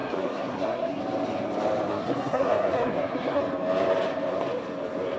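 Offshore racing powerboats' engines running at high speed as several boats pass, a steady pitched drone that swells slightly a few times.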